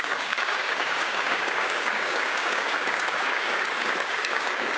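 Audience applauding: many hands clapping together, starting at once and holding at an even level.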